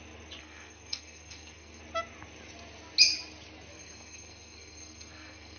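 Indian ringneck parakeet giving one short, shrill call about three seconds in, with a fainter, shorter chirp a second before it and a few soft chirps early on.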